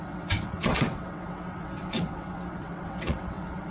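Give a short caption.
Microwave oven running steadily while it preheats, a low hum.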